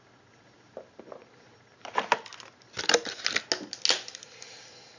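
Small plastic toy figurines and their packaging being handled: scattered clicks and crackles, with a couple of denser clusters past the middle.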